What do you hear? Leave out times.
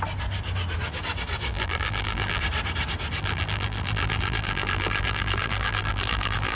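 Hand saw cutting through a wooden pole in rapid, even strokes.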